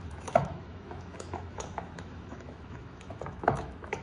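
Thick tomato dosa batter of rice flour and semolina being stirred in a plastic bowl: irregular soft squelches and light clicks, with louder ones about half a second in and near the end.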